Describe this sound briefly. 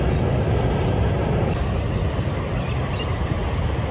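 Wind buffeting the microphone: a steady, fluctuating low rumble. A few faint, brief high bird chirps come through.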